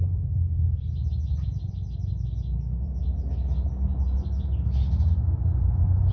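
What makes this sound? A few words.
bird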